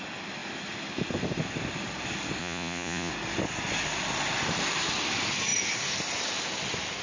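A heavy truck drives past close by on a wet road: engine and tyre-spray hiss swell to a peak about four and a half to five and a half seconds in, then ease off.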